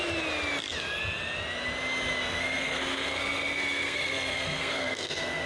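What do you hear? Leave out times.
Electric hand mixer running with its beaters in a pot of boiled potatoes and butter, mashing them.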